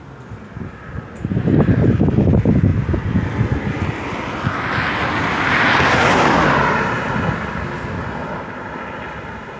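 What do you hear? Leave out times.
Cars passing on the road.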